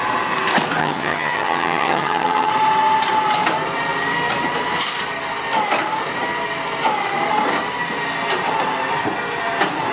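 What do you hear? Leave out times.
CNG Autocar ACX garbage truck with a Dadee Scorpion automated side-loader running, its engine and hydraulics whining and rising and falling in pitch as the arm reaches out, grips a cart and lifts it to dump, with scattered sharp knocks and bangs of the cart and arm.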